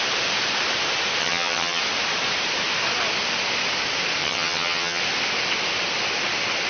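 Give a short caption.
Water rushing in a shallow cascade down sloping rock slabs of a forest stream: a steady hiss.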